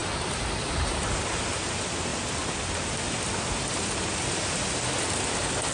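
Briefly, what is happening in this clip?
Steady heavy rain falling on trees and a wooden deck, an even hiss throughout. A few short low thumps break through.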